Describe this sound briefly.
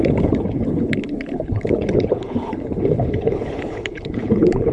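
Underwater water noise on the camera.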